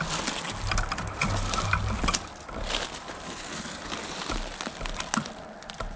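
Footsteps crunching through dry fallen leaves and brush, an irregular run of crackles and snaps that thins out near the end.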